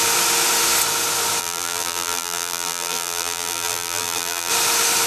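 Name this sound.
belt grinder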